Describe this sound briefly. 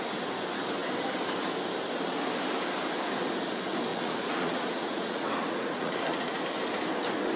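Car assembly plant floor noise: a steady din of machinery and air, with occasional clanks of tools and metal parts.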